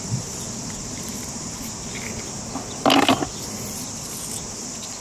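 Steady, high-pitched chirring of insects, with one short, louder noise a little past halfway.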